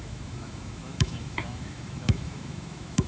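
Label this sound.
knock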